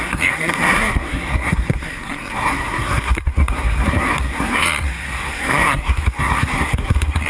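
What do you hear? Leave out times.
Kawasaki KX250F four-stroke motocross engine heard from the rider's helmet, revving hard up and down through the gears, with brief dips each time the throttle is rolled off.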